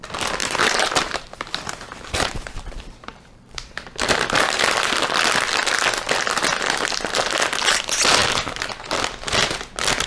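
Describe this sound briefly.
A Ruffles potato chip bag crinkling and rustling as a hand rummages inside it for chips.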